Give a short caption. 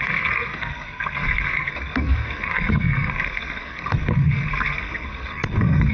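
Single-blade C1 canoe paddling at race pace.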